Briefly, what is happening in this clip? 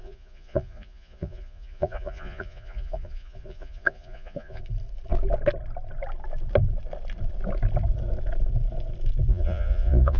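Muffled underwater noise picked up inside a GoPro's waterproof housing: a low rumble of water moving around the camera as the diver swims, with scattered sharp clicks and taps.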